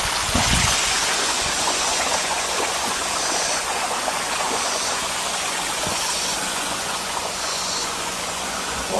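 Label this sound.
waterfall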